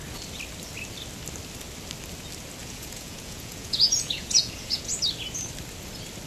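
Steady hiss of light rain on forest foliage. A small bird gives a quick burst of high chirps about halfway through, with a few fainter chirps earlier.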